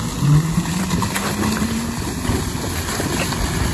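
Electric scooter pulling away over gravel: a low motor hum rises in pitch over the first two seconds, with tyres crunching on loose stones.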